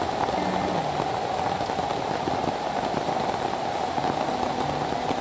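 Steady rain, a constant even hiss of falling water with no breaks.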